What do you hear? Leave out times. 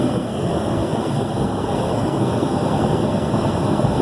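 Steady road and wind noise inside a vehicle's cabin at highway speed.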